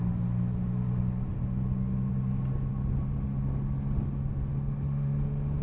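Yamaha Tracer 900 GT's 847 cc inline three-cylinder engine running at a steady engine speed through its newly fitted Roads Italia Thunder Carbon aftermarket exhaust, the pitch rising slightly near the end.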